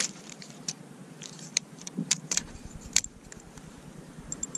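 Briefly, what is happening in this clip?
Irregular sharp clicks and small ticks from handling a spinning rod and reel while fishing, over a steady low background hiss.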